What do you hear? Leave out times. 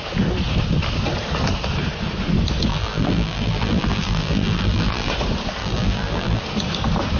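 Wind rushing over the microphone of a camera on a mountain bike riding a rough dirt forest trail, with a churning low rumble and a few sharp clicks and rattles from the bike over the ground.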